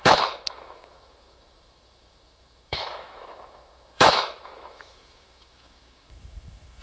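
Three single pistol shots from a Glock 42 subcompact in .380 ACP, spaced about three to four seconds apart, each a sharp crack with a brief echo.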